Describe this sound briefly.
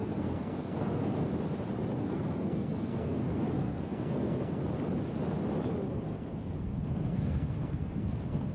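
Steady, loud wind buffeting on the microphone, mixed with the low rumble of a vehicle driving along a dirt track.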